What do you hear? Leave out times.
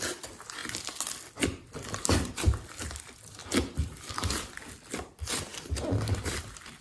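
Hands kneading, folding and stretching glossy slime mixed with clay, glitter and foam beads.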